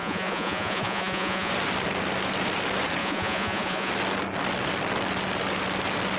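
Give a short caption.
Speedboat engine running steadily while the boat is underway, a constant-pitch hum under a loud rush of wind and water on the microphone.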